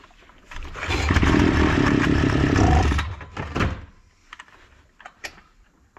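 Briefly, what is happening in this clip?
Datsu TR550 backpack brush cutter engine: a short burst of running that cuts out.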